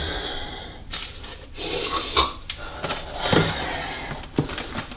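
Rummaging in a kitchen cupboard: items on the shelf knock and scrape, and a packaged box rustles as it is handled, with a few sharp knocks about a second apart.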